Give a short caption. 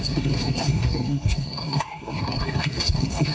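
A high, thin chirp repeating evenly throughout, insect-like, over a steady low rumble with scattered clicks.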